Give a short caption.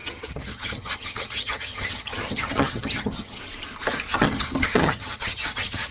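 Abrasive sanding sponge scrubbed rapidly back and forth over a bare steel keyboard backplate lying on concrete, scouring off residue after electrolytic rust removal.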